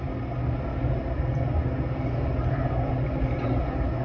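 Low, steady background rumble with no distinct event standing out.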